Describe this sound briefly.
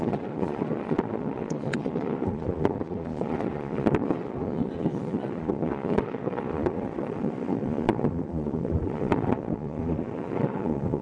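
Distant fireworks and firecrackers going off without a break, their many bangs merging into a steady rumble with sharper cracks scattered through it.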